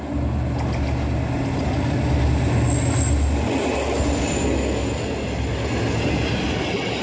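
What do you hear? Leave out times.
A passenger train passes close by.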